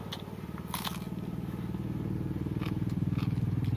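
A motor vehicle's engine, running with a fast even pulse, growing steadily louder as it approaches. A few close crunching and clicking eating sounds come over it, about a second in and again near the middle.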